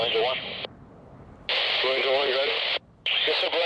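Air-band radio voice transmissions through a scanner with a hiss behind them, in three short bursts. The hiss and voice cut off sharply about a second in and again briefly about three seconds in, as each transmission ends.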